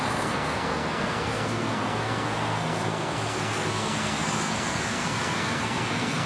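Steady road traffic noise, with engines running and a low hum throughout.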